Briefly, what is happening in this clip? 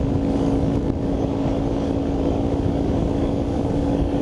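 Motorcycle engine running at a steady cruising speed under heavy wind rush on the rider's helmet-mounted microphone. The engine note holds nearly constant throughout.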